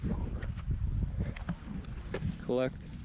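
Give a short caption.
Low rumbling wind and handling noise on a moving camera's microphone, with scattered clicks.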